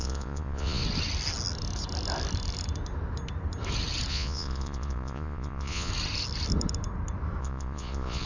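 Spinning reel being cranked to wind in line: bursts of gear whirring with clicks, about every two seconds, over a steady low rumble.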